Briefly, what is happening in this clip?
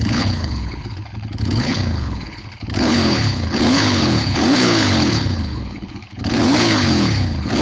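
Ducati 916's 90-degree V-twin engine revved repeatedly with the bike stationary. The pitch rises and falls back with each blip of the throttle, several times in a row.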